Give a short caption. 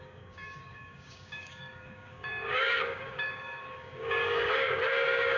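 Pere Marquette 1225, a 2-8-4 Berkshire steam locomotive, blowing its steam whistle: a soft held note.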